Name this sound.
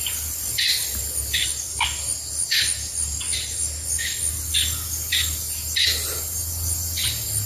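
insects and birds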